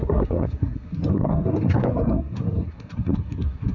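Wind buffeting the microphone in a rough low rumble, with scattered short clicks and knocks over it; it grows louder about a second in and eases off about a second later.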